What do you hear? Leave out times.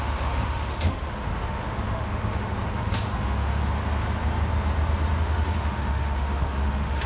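Heavy rescue fire truck's diesel engine idling steadily.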